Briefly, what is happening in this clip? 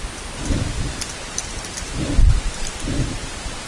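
Steady microphone hiss with a few soft, low thumps.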